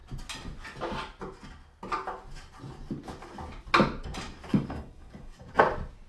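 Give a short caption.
Irregular wooden knocks and bumps from a heavy wooden frame being handled and manoeuvred into place.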